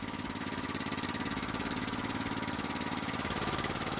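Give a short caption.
Husqvarna TR430 tiller's small petrol engine running steadily at an even speed, freshly reassembled after a clutch repair.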